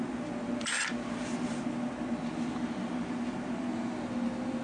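A steady low hum, with one short, sharp noise about a second in.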